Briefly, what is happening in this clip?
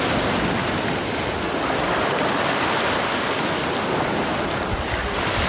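Sea waves washing against shoreline rocks.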